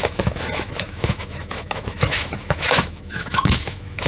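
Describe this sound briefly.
Cardboard box and clear plastic packaging being handled.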